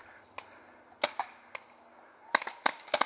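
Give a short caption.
Paintball markers firing: scattered sharp pops.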